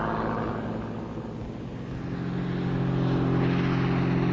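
Piston engine and propeller of a low-flying crop-dusting plane, a steady drone, fainter early on and growing louder from about one and a half seconds in as the plane approaches.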